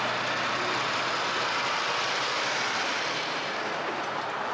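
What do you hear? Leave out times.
Heavy road traffic with semi-trucks and cars going by: diesel engines and tyre noise swell and fade in waves as each vehicle passes.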